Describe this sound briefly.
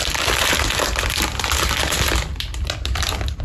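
Plastic KitKat wrapper crinkling as it is handled and tipped up to the mouth. The crinkling is nearly continuous.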